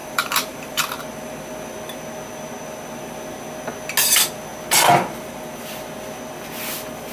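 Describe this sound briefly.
Chopsticks and a porcelain plate clinking and knocking on a wooden cutting board: a handful of short, sharp clicks scattered through.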